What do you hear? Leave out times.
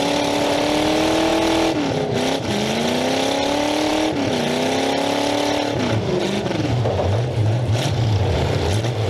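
A demolition derby car's engine, exhausting through short open pipes straight up through the hood, revving up and dropping off over and over.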